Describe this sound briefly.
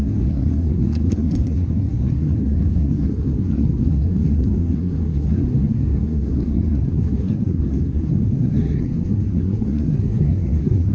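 Steady low rumble of an airliner's jet engines and rushing air, heard inside the passenger cabin during the climb after takeoff.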